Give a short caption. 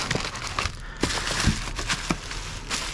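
Mailing envelope being torn open by gloved hands and the plastic-wrapped package inside crinkled: an irregular run of crackles and rustles.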